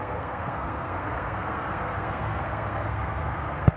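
An American football kicked off a kicking tee: one sharp thump near the end. Under it, a steady rushing background noise.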